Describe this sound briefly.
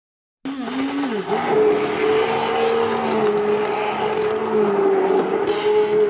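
Electric blender running, pureeing boiled pitted plums; its motor hum wavers slightly in pitch as it works through the fruit.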